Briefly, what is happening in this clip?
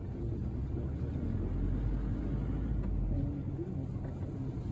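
A vehicle driving along a dirt farm track, heard from inside through an open window.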